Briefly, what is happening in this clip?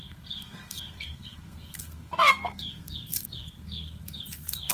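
Chickens clucking.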